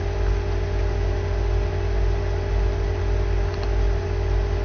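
Steady low hum with a light hiss, and a couple of faint clicks near the end.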